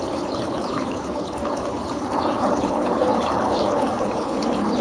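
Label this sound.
fountain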